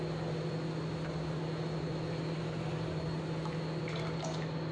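Steady hiss and low hum of a gas burner on high flame under a pot of milk coming to the boil, with a few faint clicks of the ladle against the pan about four seconds in.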